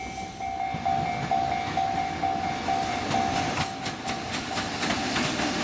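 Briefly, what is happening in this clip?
Freight train passing at speed.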